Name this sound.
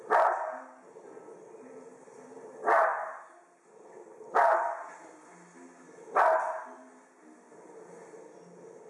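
dog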